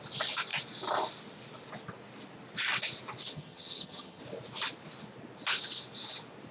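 Loose sheets of paper rustling as they are handled and leafed through, in a run of short, uneven bursts.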